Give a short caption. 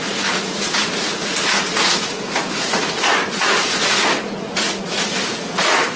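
Bike packaging and parts being handled: an irregular run of sharp clicks, knocks and rustles.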